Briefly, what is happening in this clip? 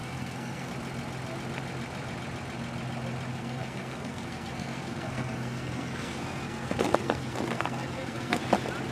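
Off-road SUV engines idling in a line, a steady low hum, with a few scattered clicks and faint voices.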